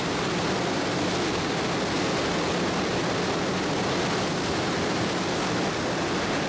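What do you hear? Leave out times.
Typhoon wind and heavy rain, with gusts buffeting the microphone.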